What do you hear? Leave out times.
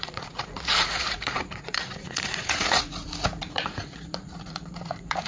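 A die-cast toy car blister pack being torn open by hand: the cardboard backing card tears and the plastic blister crinkles in irregular crackling bursts through most of the stretch.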